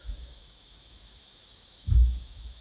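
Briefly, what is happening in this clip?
A steam iron set up on its heel on a padded ironing board.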